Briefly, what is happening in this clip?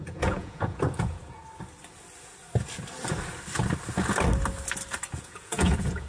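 A person moving about in a car's driver's seat: a string of irregular knocks, thumps and rustles.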